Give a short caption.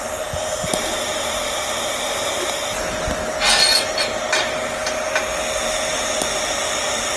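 Stainless steel pipe fittings and tools clinking and knocking now and then as they are handled on a steel bench, over a steady hiss with a faint steady tone.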